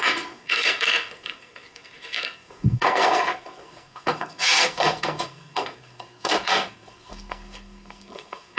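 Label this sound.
cordless drill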